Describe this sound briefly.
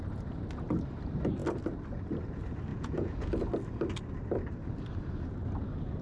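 Irregular slaps and knocks on the hull and deck of a small fiberglass panga drifting at sea, over a steady low rumble of wind and water.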